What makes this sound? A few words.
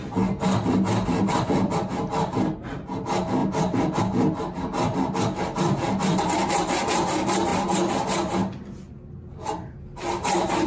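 hand saw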